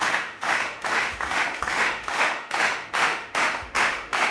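Steady rhythmic handclapping, about three claps a second.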